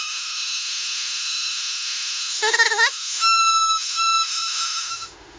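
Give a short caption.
Small electric mini drill spinning a felt polishing tip at high speed to polish a microwave button's contact membrane.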